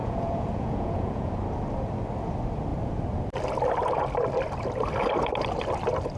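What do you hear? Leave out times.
Water lapping around a float tube as a steady wash.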